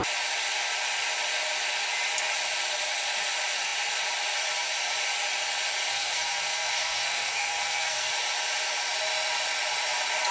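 Steady faint hiss of background noise with no distinct sounds in it.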